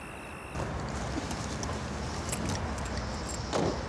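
Light clicks and jingles of car keys, then a single sharp, loud clunk near the end as the car's door latch is pulled open.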